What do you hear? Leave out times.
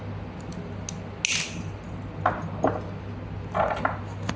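Side cutters snipping off the excess ends of twisted-pair copper conductors laced into a keystone jack's wire cap.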